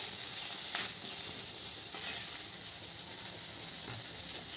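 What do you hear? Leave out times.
Quartered onions and a dried red chilli sizzling in hot oil in a kadhai. A flat metal spatula stirs them, scraping and tapping against the pan a few times.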